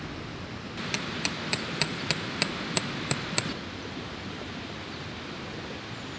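A hammer driving a metal tent stake: about nine sharp, ringing strikes at roughly three a second, then stopping. A steady outdoor hiss lies underneath.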